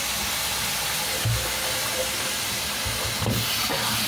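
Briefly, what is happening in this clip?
Bathroom tap running into the sink during tooth-brushing with a manual toothbrush.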